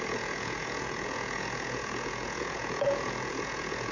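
A single sharp clink against the stand mixer's stainless steel bowl about three seconds in, ringing briefly, over a steady background hum.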